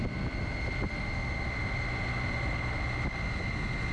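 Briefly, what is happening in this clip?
2017 Triumph Tiger XCx adventure motorcycle's 800 cc three-cylinder engine running at a steady cruise, with wind rushing over the microphone and a steady high whine throughout.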